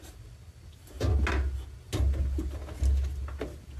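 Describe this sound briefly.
Hands working rubber hoses onto the outlets of a plastic washing-machine water inlet valve: irregular rubbing, scraping and light clicks of rubber on plastic, with dull low thumps in clusters.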